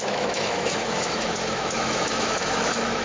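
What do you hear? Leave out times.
EMD GP9 diesel locomotive running steadily as it hauls passenger cars away, with a rapid, regular clicking of the cars' wheels over the rail joints.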